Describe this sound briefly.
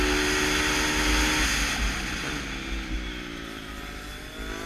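Bucci F6 pit bike's engine heard from onboard, revving hard and easing off again and again as it accelerates down the straights and slows for the corners. Wind rumbles on the microphone underneath.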